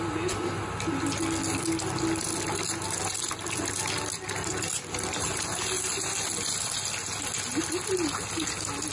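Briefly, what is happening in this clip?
Hot oil sizzling and crackling in a nonstick wok as garlic and eggs fry, with a plastic spatula scraping and stirring.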